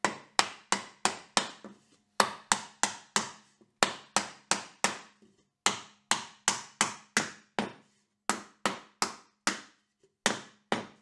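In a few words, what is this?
mallet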